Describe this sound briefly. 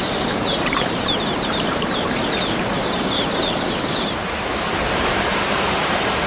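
Tropical forest ambience.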